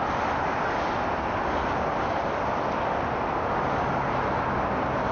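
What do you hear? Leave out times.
Airbus A330 jet airliner touching down and rolling out along the runway.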